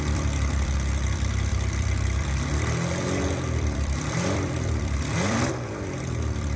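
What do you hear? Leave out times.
Ferrari 365 GT4 BB's flat-twelve engine idling, its revs rising and falling gently a few times.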